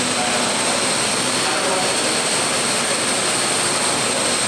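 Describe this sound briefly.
AR.Drone quadrocopter's propellers running steadily: an even whirring hiss with a thin high whine.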